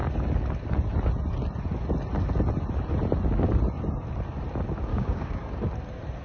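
Wind buffeting the microphone: a loud, steady rumble with irregular gusty thumps.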